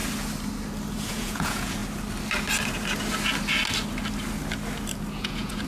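Fingers fitting small parts into an opened smartphone: a few light clicks and taps, most of them between about two and a half and four seconds in, over a steady low hum.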